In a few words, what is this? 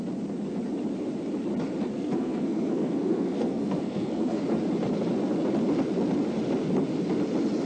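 train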